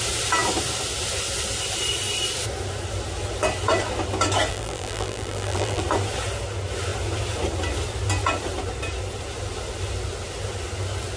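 Slotted metal spatula stirring Malabar spinach seeds and shrimp in a metal pot over a steady sizzle, with sharp clinks of the spatula against the pot several times. The sizzling hiss drops abruptly about two and a half seconds in.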